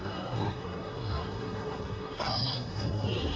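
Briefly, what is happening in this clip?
Traffic noise from a moving auto rickshaw, with the rickshaw's engine rumbling steadily underneath.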